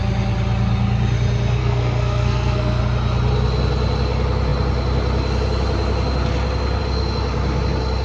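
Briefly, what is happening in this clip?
Big diesel engine of a heavy earthmoving machine working under load.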